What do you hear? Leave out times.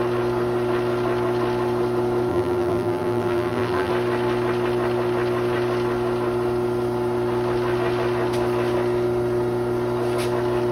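Wood lathe running steadily with a pen blank spinning on the mandrel: a constant motor hum with several steady tones over a faint hiss.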